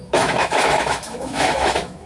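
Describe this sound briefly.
Soft, irregular rustling and handling noises in a small room, coming in several short bursts, typical of things being picked up and moved about close to the microphone.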